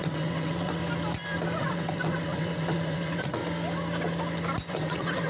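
A blacksmith's hammer strikes a piece of iron held in tongs on an anvil. Four sharp metallic blows come at uneven intervals of one to two seconds, and some leave a brief high ring.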